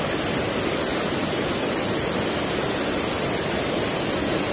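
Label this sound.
creek rapids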